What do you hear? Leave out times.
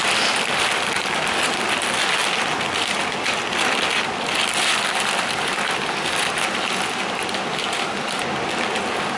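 Thin plastic food-prep gloves crinkling as hands press and spread cooked rice over a sheet of dried laver on a bamboo rolling mat.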